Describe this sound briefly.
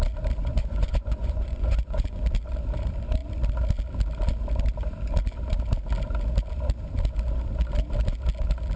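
Wind rumble buffeting a bike-mounted action camera's microphone as a mountain bike rolls over a dirt road, with constant small rattles and knocks from the bumpy ride.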